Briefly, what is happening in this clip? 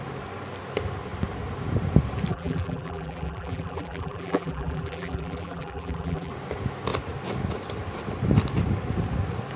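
Cardboard shipping box being cut open with a knife blade: scraping and tearing through packing tape and a paper label, with the cardboard flaps rustling.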